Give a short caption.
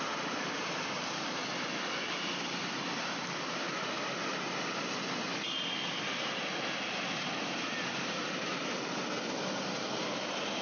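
Steady outdoor background noise, an even hiss.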